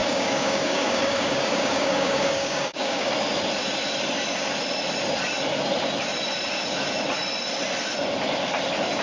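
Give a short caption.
Passenger train running, heard from an open carriage window: a loud, steady noise of wheels on rails and rattling carriages.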